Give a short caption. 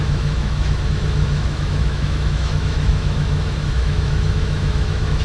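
A steady low hum.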